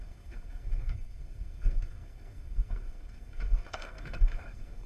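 Footsteps of ski boots climbing the steps of a ski-jump start tower: dull thumps a little under a second apart, with sharp clicks and knocks, most of them about four seconds in.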